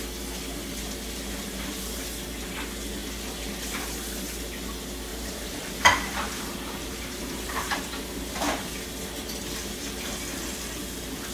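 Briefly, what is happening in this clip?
Dishes and cups clinking and clattering as they are loaded into a dishwasher's wire racks, in irregular bursts over a steady hum.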